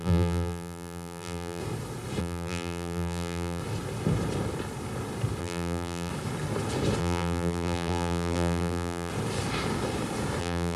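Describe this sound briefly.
Thuds of bodies landing on a stage mat as aikido partners are thrown and take their falls.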